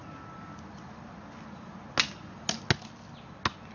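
A ball knocking and bouncing: about five sharp thuds over two seconds, coming near the end.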